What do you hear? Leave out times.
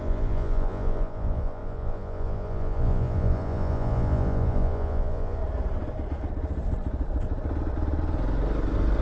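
Hero Xpulse 200 4V motorcycle running at riding speed, its single-cylinder engine under a steady rush of wind and road noise.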